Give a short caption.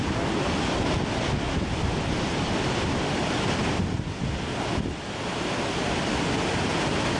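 Ocean surf breaking and washing in a steady rush, with wind buffeting the microphone in gusts.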